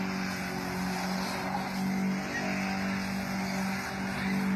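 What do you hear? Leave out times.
Volkswagen Golf hatchback spinning doughnuts: the engine is held at high, steady revs under continuous tyre screech.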